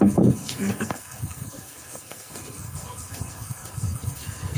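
Thick blocks of solid hardwood knocked against each other and set down on a wooden workbench: two sharp wooden knocks just after the start, a few lighter ones, then only faint handling sounds.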